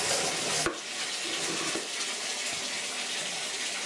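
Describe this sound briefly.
Steady running water as a small pump, set inside a mesh bag, drains the soaking water out of a tote of wet stone wool grow medium through a hose.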